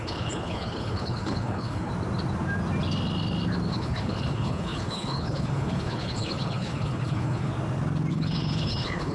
A large variety of waterfowl and songbirds call to each other. A family passes by, including two children with scooters, headed to one of the many nearby parks. To the west, across White Lake, Montague's fire siren sounds to mark 12 noon. Stereo and shotgun mics (Audio-Technica, AT-822 & DAK UEM-83R), recorded via Sony MDs (MZ-NF810 & MZ-R700, pre-amps) and Tascam DR-60DmkII.